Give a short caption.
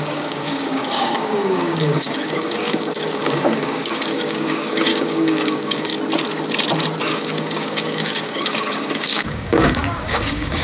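Light clicks and taps of wooden popsicle-stick parts being handled and fitted together on a table.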